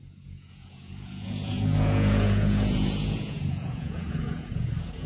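A motor vehicle passing close by, its engine growing louder to a peak about halfway through, then easing off but still running.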